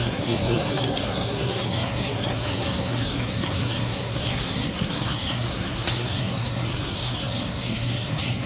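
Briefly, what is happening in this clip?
Many small birds chirping together in a dense, continuous chorus, with scattered faint ticks over a steady low hum.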